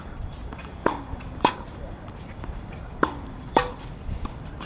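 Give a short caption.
Tennis rally.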